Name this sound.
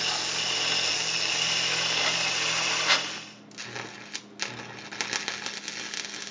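band saw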